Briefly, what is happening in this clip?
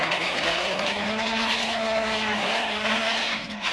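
Group H rally car's engine heard from inside the cabin, held at high revs along a gravel stage and dropping sharply and climbing back several times on lifts and gear changes, over a steady hiss of gravel under the tyres.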